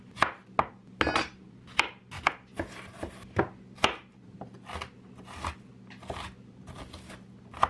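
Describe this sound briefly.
Kitchen knife chopping a yellow onion on a wooden cutting board.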